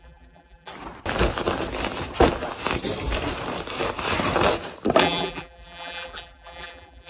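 Close handling noise: bedding rustling near the microphone with a few knocks, the sharpest just after five seconds in, then only faint movement.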